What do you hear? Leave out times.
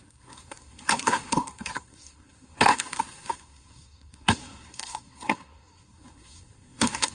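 Splitting axe striking and splitting firewood rounds on a chopping block.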